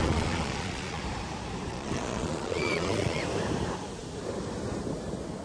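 Ocean surf washing on the beach, mixed with wind buffeting the microphone, swelling and easing. A few short high-pitched calls sound about two and a half seconds in.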